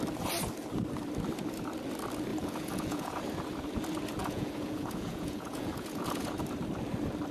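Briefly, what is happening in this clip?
Mountain bike rolling fast along a sandy dirt track: steady tyre and drivetrain noise with a low hum.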